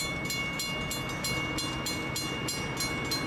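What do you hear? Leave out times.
Grade-crossing bells ringing steadily.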